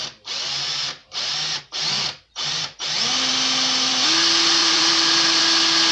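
Cordless drill drilling a hole in a convertible-roof latch: six short pulses on the trigger, then the drill runs steadily from about two and a half seconds in, its motor pitch stepping up once a second or so later as it speeds up.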